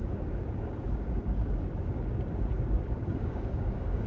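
Steady low rumble of a car being driven, heard from inside the cabin. A short high beep starts near the end.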